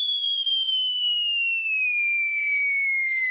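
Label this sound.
whistle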